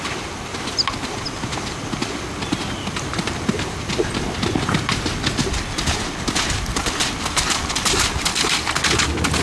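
Hoofbeats of a ridden Welsh pony on arena footing, a string of clip-clop strikes that grow louder and closer together in the second half. A single sharp click sounds about a second in.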